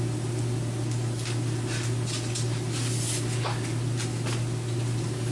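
Steady low hum, with scattered light clicks and scrapes of a craft knife, metal ruler and foam being handled at a cutting mat.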